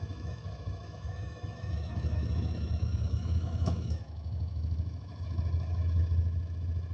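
Honda NC750X's parallel-twin engine running during a ride: a steady low hum with a thin high whine above it. A single sharp click about four seconds in.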